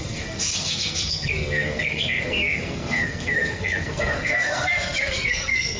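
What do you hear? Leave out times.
Several caged green leafbirds (cucak ijo) singing against one another: a dense, unbroken run of quick, high chirps and warbles.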